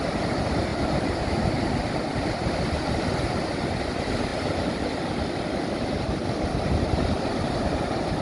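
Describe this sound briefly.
Ocean surf breaking offshore and washing up over the sand: a steady, continuous rush of water, heaviest in the low range.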